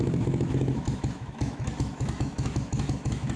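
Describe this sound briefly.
Home-built motorcycle's V-twin engine running as the bike rides, its pitch rising and falling with the throttle.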